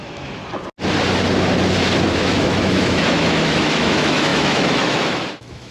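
Wind rushing over the microphone and water hissing and splashing past a fast-moving inflatable dinghy, with the steady low hum of its outboard motor underneath. The sound starts suddenly about half a second in and cuts off shortly before the end.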